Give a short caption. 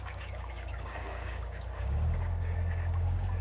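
Water churned by the propellers of a homemade aluminium bait boat as it pulls away across a pond: a steady rushing, trickling wash.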